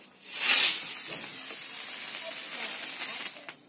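A 'drone' Diwali firework burning with a loud, steady hiss that swells up about half a second in and holds for about three seconds before dying away, with a sharp click near the end.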